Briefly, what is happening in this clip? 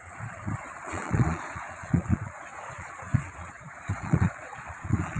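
Sea water washing and lapping around rocks, a steady rushing, with irregular low rumbles of wind on the microphone.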